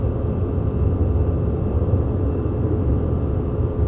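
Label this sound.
room noise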